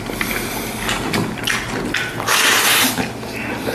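Close-up eating sounds: wet chewing with small clicks. About two and a half seconds in comes a loud, hissy half-second slurp as rice with braised pickled cabbage is shoveled from the bowl into the mouth with chopsticks.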